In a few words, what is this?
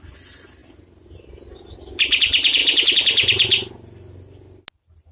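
bulbul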